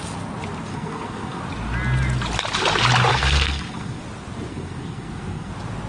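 Wind buffeting the microphone in gusts, with a short burst of sharp, rapid clicking and rasping sounds about halfway through.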